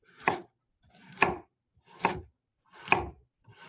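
Chef's knife slicing through a raw carrot on a wooden cutting board, five even strokes about one a second, each ending in a sharp knock of the blade on the board.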